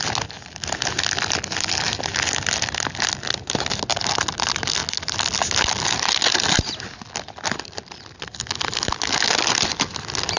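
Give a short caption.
Clear plastic bags crinkling and rustling as they are handled, in bouts with a couple of short pauses.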